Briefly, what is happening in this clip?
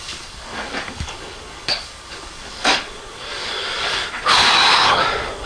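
Sniffing breaths through a congested nose from a head cold.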